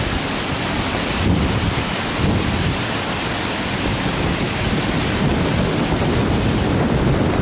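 Strong wind rushing through thrashing trees, steady and loud, with gusts buffeting the microphone in a low, fluttering rumble.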